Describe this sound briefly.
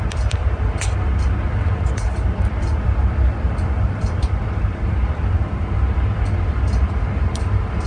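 Steady low rumble of wind buffeting the microphone aboard a container ship under way.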